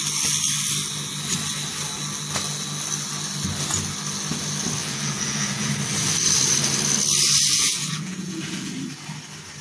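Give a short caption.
Automatic screw-fastening machine at work.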